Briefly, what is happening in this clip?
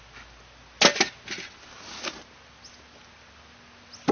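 Dry dead wood cracking and snapping.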